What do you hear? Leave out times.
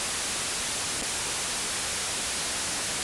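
Loud, steady static hiss like white noise, even and unchanging, with nothing else in it. It is a glitch in the recording, not a sound from the scene.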